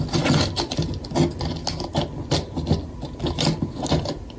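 Plastic action figure (Transformers Legacy United Leader Class Sandstorm) being handled during transformation: a dozen or so irregular light clicks and knocks as its plastic parts are moved and snapped into place.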